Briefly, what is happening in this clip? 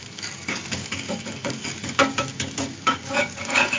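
Steel spatula scraping and clinking against a hot iron tawa as it works over and around a thin rice-flour crepe, with a light sizzle of the batter and oil cooking underneath.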